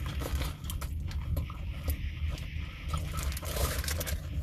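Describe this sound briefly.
Paper sandwich wrapper crinkling and rustling in the hands with quick, irregular crackles, over a steady low hum.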